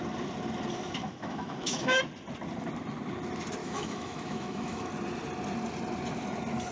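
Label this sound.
pile drilling rig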